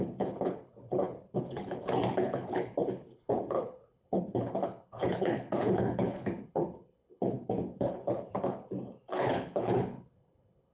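Plastic sport-stacking cups clacking against each other and the mat as they are rapidly stacked up and down through a full competition cycle, in quick clusters of clatter. The clatter stops suddenly about ten seconds in, as the cycle is finished.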